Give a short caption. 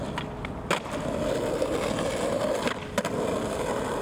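Skateboard wheels rolling over asphalt in a steady gritty rumble.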